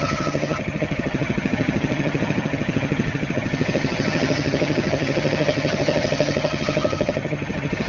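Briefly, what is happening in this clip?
Circular saw bench running steadily with a low hum while ripping waru (sea hibiscus) wood planks.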